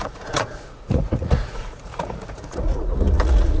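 Clicks and light rattles of car keys being handled. About three seconds in, a low steady rumble sets in.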